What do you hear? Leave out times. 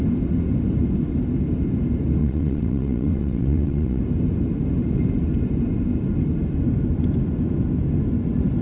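Boeing 767-400ER's twin GE CF6 turbofans at takeoff thrust, heard from inside the cabin over the wing as a loud, steady roar and rumble.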